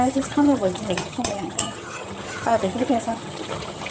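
A metal ladle stirring a thick curry in a hot metal wok, with sizzling and several sharp clinks and scrapes of the ladle against the pan, most of them about a second to two seconds in.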